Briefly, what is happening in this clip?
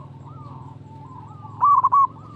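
Zebra dove (perkutut) singing over and over.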